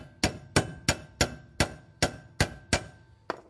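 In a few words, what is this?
hammer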